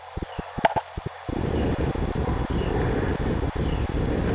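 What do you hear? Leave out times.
Hawk moths' wings whirring as they hover.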